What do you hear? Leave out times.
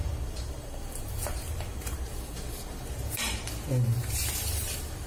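Kitchen knife cutting through a slab of soft, grainy burfi on baking paper. A few sharp taps come as the blade meets the counter beneath.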